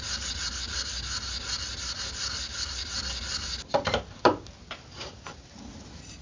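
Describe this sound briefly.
Steel wool scrubbed back and forth over the flat of a carbon-steel knife blade clamped to a wooden board, putting a brushed pattern finish on the steel.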